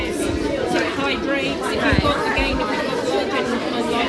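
Indistinct chatter of several people's voices in a busy shop, with a low bump about two seconds in.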